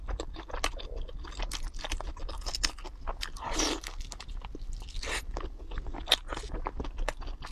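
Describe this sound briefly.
Close-miked eating sounds: steady crunching, biting and chewing of sauce-glazed fried rolls.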